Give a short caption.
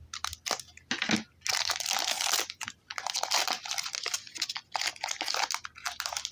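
A foil trading-card pack wrapper crinkling and tearing in several bursts as it is opened and the cards are slid out.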